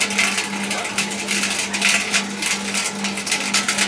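Cotton candy machine running: its spinning head makes a low hum that pulses about three times a second, under a busy crackling and ticking.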